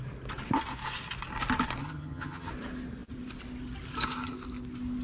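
Footsteps in boots through leaf litter, twigs and weeds on a steep bank, with a few sharper steps and snaps about three quarters of a second in, near two seconds, and a longer rustle about four seconds in.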